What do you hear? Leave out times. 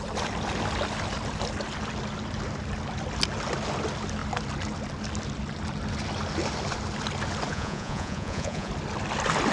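Small waves lapping against a rocky lakeshore, with wind on the microphone.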